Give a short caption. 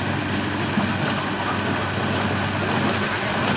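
Kubota DC-70 Plus combine harvester's diesel engine running steadily under load while cutting rice, a continuous low drone with a thin steady high whine over it.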